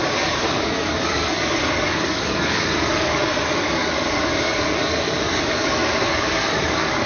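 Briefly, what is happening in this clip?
Hose-fed handheld gas torch running at full flame in a steady, loud rushing hiss as it sears tuna cheeks on a grill.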